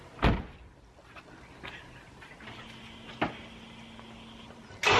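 A car door slamming shut with a single heavy thump about half a second in, followed by a few faint clicks. Near the end a loud, steady rushing noise cuts in suddenly.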